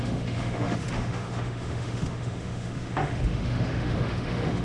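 Water splashing and sloshing as a hooked fish thrashes at the surface beside the boat, with a few sharper splashes, over the steady low hum of the boat's engine.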